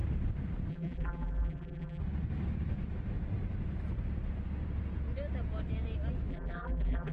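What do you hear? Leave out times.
Engine and road noise heard from inside a moving vehicle's cabin.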